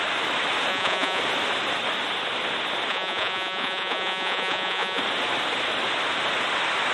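Steady rushing noise inside a BMW E36 M3 race car's cockpit on track: wind and road noise with no distinct engine note or gear changes.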